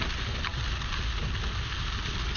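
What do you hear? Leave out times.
Mountain bike riding a dirt trail, heard through a handlebar-mounted GoPro Hero 8: steady wind rumble on the microphone over the grainy rush of the tyres rolling on dirt.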